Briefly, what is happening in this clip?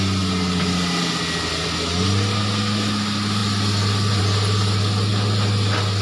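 Heavy diesel engine of log-loading machinery running steadily under load.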